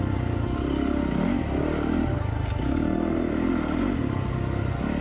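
Dirt bike engine on a trail ride, its revs rising and falling about once a second as the throttle is worked.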